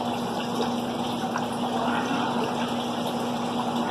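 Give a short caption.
Steady running water of an aquarium and its hang-on breeder box's water flow, with a low, constant hum underneath.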